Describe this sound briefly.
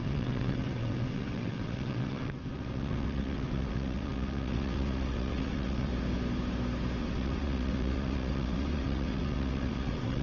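Single-engine light aircraft's engine and propeller droning steadily in flight, heard from inside the cabin as a strong low hum.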